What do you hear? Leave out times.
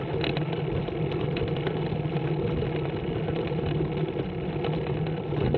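Scorpion trike's engine running steadily while riding along a road, a constant low hum under an even rushing noise.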